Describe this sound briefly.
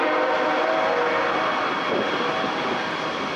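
Air horn of Norfolk Southern 8104, the Lehigh Valley heritage locomotive, sounding as the train approaches: two long blasts, a short one.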